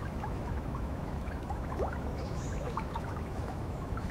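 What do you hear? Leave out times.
Small woodland stream flowing steadily, with a few faint, scattered short ticks and chirps over it.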